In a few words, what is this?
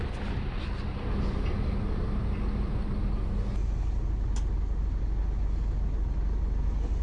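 engine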